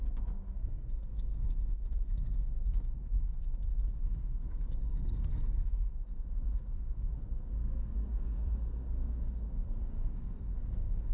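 In-cabin rumble of a 4x4 driving on a gravel road: steady low engine and tyre noise, with scattered light clicks from gravel under the tyres.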